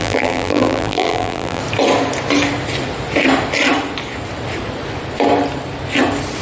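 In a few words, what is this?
pouring water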